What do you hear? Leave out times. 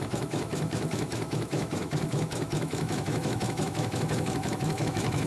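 CNY E900 computerised embroidery machine stitching a test design: a rapid, even clatter of needle strokes, steady throughout. It is a test run after a mainboard repair, and the machine runs in a way the repairer judges to be all right.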